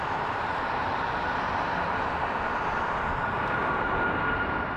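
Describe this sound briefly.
Airbus A340-541's four Rolls-Royce Trent 500 jet engines at takeoff power, heard as a steady rushing jet noise during the takeoff roll and liftoff.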